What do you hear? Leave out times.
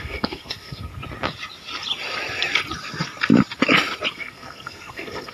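Water buffalo licking her newborn calf: faint, wet, scraping licks.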